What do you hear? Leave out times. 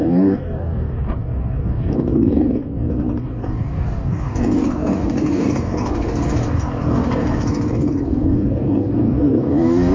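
Yamaha YZ125X two-stroke dirt bike engine under the rider, on and off the throttle.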